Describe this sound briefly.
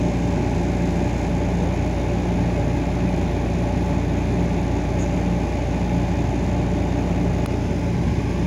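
2017 GE 5,050 BTU window air conditioner running: steady fan air noise over a hum with several steady tones.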